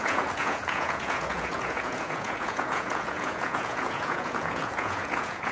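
A small crowd applauding, with many hands clapping densely and steadily.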